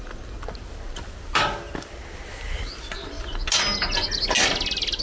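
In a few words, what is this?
metal gate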